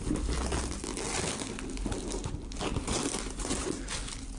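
Clear plastic shrink-wrap film being pulled and peeled off a cardboard box, crinkling and crackling.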